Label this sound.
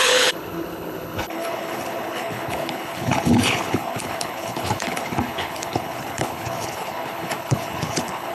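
heat gun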